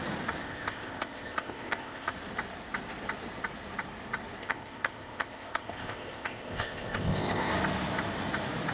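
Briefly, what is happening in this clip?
Truck's diesel engine running at low speed, heard from inside the cab.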